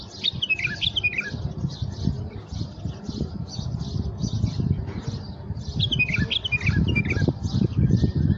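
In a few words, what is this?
bulbul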